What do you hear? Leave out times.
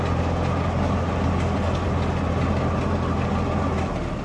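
Fiat tractor's diesel engine running steadily while driving a front-mounted reaper binder through standing wheat.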